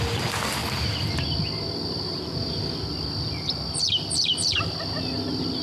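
Footsteps swishing through tall grass for about the first second, under a steady high insect trill. About four seconds in, a bird gives three quick down-slurred whistled notes.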